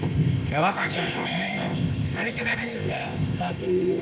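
Bystanders' voices talking in short snatches over a steady low rumble of street background noise.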